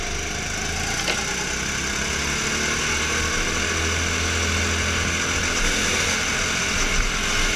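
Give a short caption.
Go-kart's small petrol engine running hard as the kart laps, its note rising and falling through the corners.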